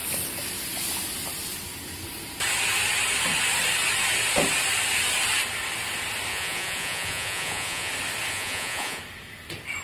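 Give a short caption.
Steam hissing steadily from a large iron wok of boiling water.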